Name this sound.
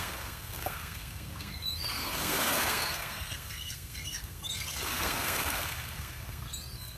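lake waves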